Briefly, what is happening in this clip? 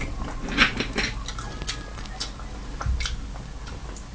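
Sea snail shells clicking and tapping as the snails are handled and their meat is picked out with a toothpick, with wet chewing between: a scatter of small irregular clicks.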